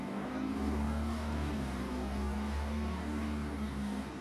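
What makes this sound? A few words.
machine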